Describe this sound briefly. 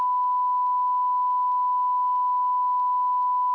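A loud, steady test tone of the kind played with colour bars, held on one pitch.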